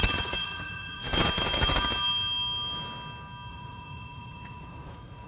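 Altar bells shaken twice, about a second and a half apart, their bright ringing dying away over the next couple of seconds. They mark the elevation of the consecrated host.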